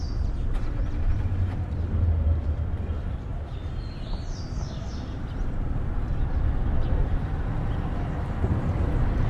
Praça do Landufo Alves Cruz das Almas, BA, Brasil - Pracinha em Frente ao Colegio Landufo Alves
Captação feita com base da disciplina de Som da Docente Marina Mapurunga, professora da Universidade Federal do Recôncavo da Bahia, Campus Centro de Artes Humanidades e Letras. Curso Cinema & Audiovisual. CAPTAÇÃO FOI FEITA COM UM PCM DR 50, na praça do Landufo Alves, com um barulho de um lava jato. EM CRUZ DAS ALMAS-BAHIA